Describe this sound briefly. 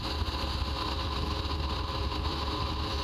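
Royal Enfield Himalayan's single-cylinder engine running at road speed, with wind rushing over the microphone.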